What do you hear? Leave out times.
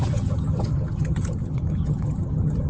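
Guinea pigs chewing carrot and tomato.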